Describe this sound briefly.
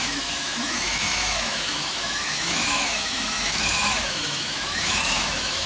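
Electric drill with a paddle mixer stirring putty in a bucket. Its motor whine wavers up and down in pitch as the speed and load change.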